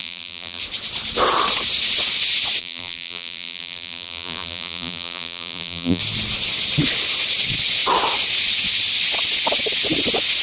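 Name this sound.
insects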